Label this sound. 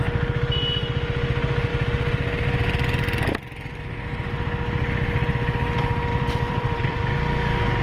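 motorcycle engine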